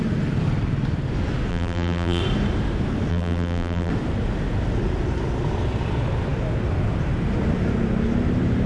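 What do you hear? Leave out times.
Steady wind rushing over the microphone of a moving bicycle, mixed with city traffic.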